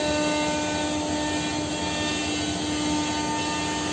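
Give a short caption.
Masterwood CNC machining centre routing birch wood: the spindle runs with a steady whine over the hiss of the cutter in the wood, its pitch sagging briefly a couple of times as the bit takes load.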